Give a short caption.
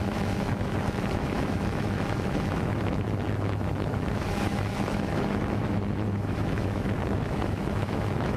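DJI Phantom 2 quadcopter's motors and propellers buzzing at a steady pitch, heard through its onboard GoPro, with wind noise on the microphone.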